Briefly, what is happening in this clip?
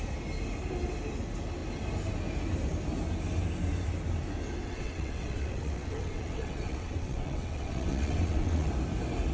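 Freight train of enclosed autorack cars rolling past a level crossing at speed: a steady, continuous rumble of wheels on rails, heard from inside a car's cabin.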